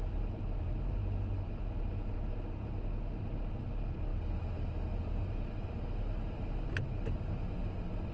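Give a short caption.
A car driving in the rain.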